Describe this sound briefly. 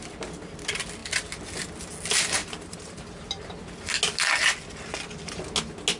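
Food-preparation handling sounds: irregular knocks, taps and clinks as produce, a knife and dishes are handled on a wooden table.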